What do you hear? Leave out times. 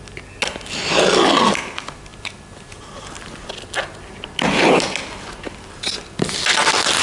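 Clear plastic shrink wrap being torn and peeled off a laptop's product box, crinkling. A few light clicks and a short rustle come first.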